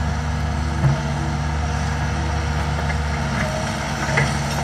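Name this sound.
excavator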